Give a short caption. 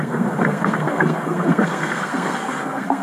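Scuba diver's regulator breathing heard underwater.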